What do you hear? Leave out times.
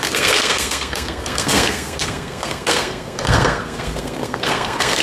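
Paper takeout bag rustling and crinkling as it is picked up and carried, in a run of quick crackles.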